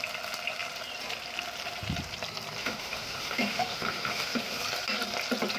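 Garlic cloves, with mustard seeds and black pepper, frying in hot oil in a pan: a steady sizzle with scattered crackles. From about three and a half seconds in, a spatula stirs and scrapes through them.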